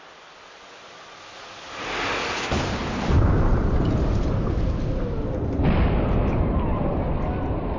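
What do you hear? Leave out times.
Crash-test impact soundtrack for a rear barrier crash.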